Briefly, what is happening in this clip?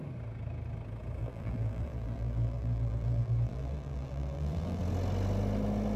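Diesel engine of an old L&T Case backhoe loader running under load, revving up and dropping back several times as the loader works its bucket, with a tractor's diesel running alongside.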